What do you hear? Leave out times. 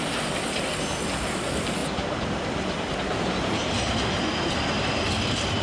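South West Trains Class 458 electric multiple unit running past over the junction's pointwork.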